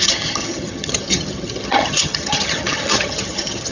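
A stack of Spellfire trading cards handled and sorted through by hand: a few faint, separate clicks and taps as cards are flicked and squared, the sharpest about two seconds in.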